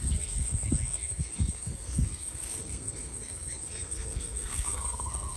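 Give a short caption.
Outdoor ambience: a steady, high-pitched pulsing insect trill.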